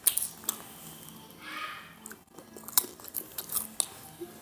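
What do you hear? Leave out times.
Close-up mouth sounds of popcorn being licked up and chewed right at the microphone: irregular wet clicks, smacks and small crunches.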